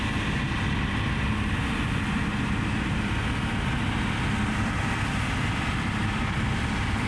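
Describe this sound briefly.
Claas Lexion 740 Terra Trac combine harvester running steadily under load as it cuts and threshes wheat: a dense, unchanging machine noise of engine and threshing.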